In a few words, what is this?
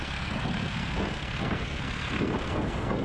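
tractor engine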